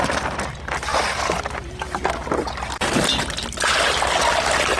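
Water poured from a plastic scoop into a metal basin of fish balls and tofu cubes, splashing and sloshing. The pouring is loudest from about three seconds in.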